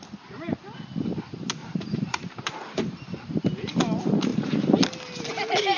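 A dog snorting and huffing in repeated short bursts, with sharp clicks scattered among them.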